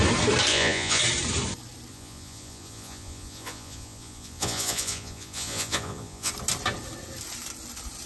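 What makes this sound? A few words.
oven door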